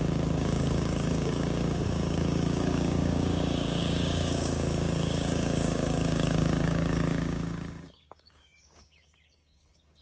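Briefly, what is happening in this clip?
Walk-behind DR Field & Brush Mower engine running steadily at working speed.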